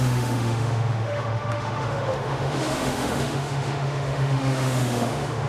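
Turbo-diesel race trucks running at speed on a circuit, their engine and tyre noise swelling twice as trucks pass, over a steady low drone.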